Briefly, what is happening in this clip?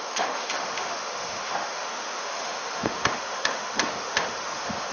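Irregular sharp metal knocks and clanks, about a dozen, as the crop divider and tine parts at the front of a rice combine's cutting header are handled and fitted, with a steady hiss underneath.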